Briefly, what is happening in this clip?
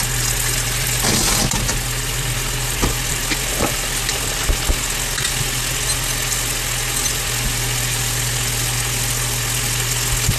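Cherry tomato sauce simmering and bubbling in a frying pan just after pasta cooking water has been added, over a steady low hum. A few light utensil clicks break in.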